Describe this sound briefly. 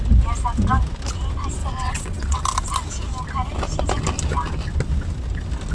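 A foil-lined plastic snack bag rustling and crinkling over the low rumble of a moving car, with faint voices in the background.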